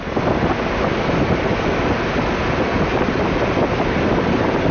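Loud, steady noise inside a BMW M3's cabin as it drives the track at speed: engine, tyre and wind noise blend together, with wind buffeting the microphone.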